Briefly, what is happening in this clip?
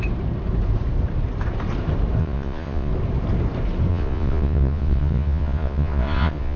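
Wind buffeting the microphone on a small open boat, a steady low rumble.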